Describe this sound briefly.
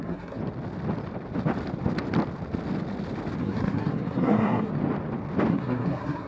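Wind buffeting the microphone of a moving electric scooter, over a steady rumble of the wheels on the tarmac, with occasional knocks as they hit uneven patches.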